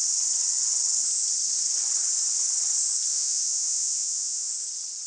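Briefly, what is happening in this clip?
Chorus of cicadas.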